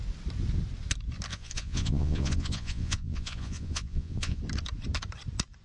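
A pair of deer antlers being rattled together, a fast, irregular run of clacks and grinding ticks imitating two whitetail bucks sparring, which is done to call in a buck. It starts about half a second in and stops suddenly near the end, over a low rumble of wind on the microphone.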